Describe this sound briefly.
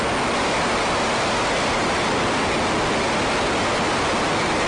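Steady, loud rush of wind noise on the microphone of a camera riding on a moving motorcycle, a Honda CBR250R at road speed.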